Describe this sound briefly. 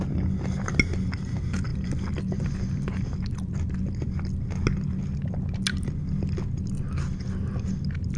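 A person chewing a mouthful of loaded tater tots, with wet mouth noises and a few sharp clicks, over a steady low hum.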